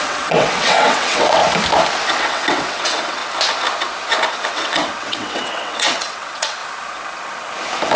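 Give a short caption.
Hand wood chisel paring and chopping into the corner of a mortise: scattered scraping cuts and small taps of steel on wood.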